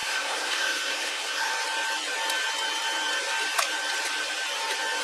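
A steady whining machine hum with a high hiss, over which a few light clicks sound as screws are set into the miner's fan grills.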